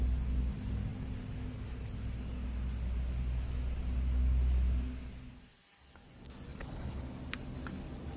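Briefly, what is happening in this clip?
Steady, shrill chorus of insects, a continuous high-pitched drone.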